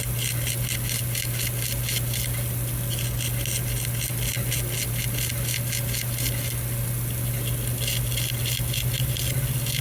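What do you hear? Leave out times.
Monarch caterpillar chewing a milkweed leaf.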